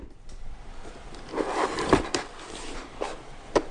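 Knocks, clicks and scrapes of a cardboard box and the Tesla Wall Connector's plastic parts being handled as the charger is lifted out of its packaging, with a rustling scrape about one and a half seconds in.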